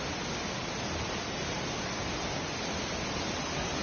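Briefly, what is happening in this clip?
Steady rushing of a mountain waterfall plunging into a rock canyon, mixed with the stream tumbling over boulders close by.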